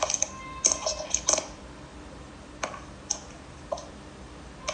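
Handling noise of a touchscreen device: a quick cluster of taps and knocks in the first second and a half, then single clicks spaced about a second apart.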